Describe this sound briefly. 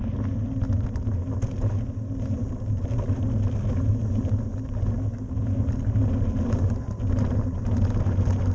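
Mountain bike riding fast down a dirt forest trail: a steady rumble of tyres over the packed dirt and wind on the microphone, with light rattles and clicks from the bike over bumps.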